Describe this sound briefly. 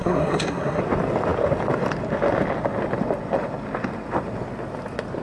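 Mercedes-Benz X-Class pickup driving slowly over a rocky dirt track: its engine runs under irregular crunches and clicks of loose stones under the tyres.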